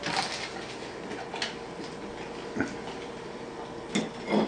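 A person eating noisily: scattered wet mouth clicks and smacks, with the loudest two close together near the end.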